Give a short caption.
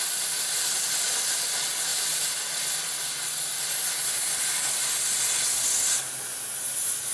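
Oxy-fuel gas cutting torch hissing steadily as it cuts a hole through thick steel plate.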